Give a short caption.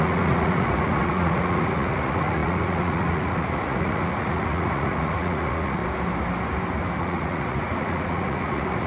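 Steady mechanical hum of a train at a station platform, several low droning tones over an even rumble.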